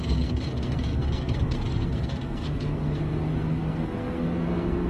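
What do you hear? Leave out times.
Honda Civic Type R EP3's 2.0-litre four-cylinder engine heard from inside the cabin, pulling hard as the car accelerates onto the circuit. Its pitch climbs and drops back at each gear change.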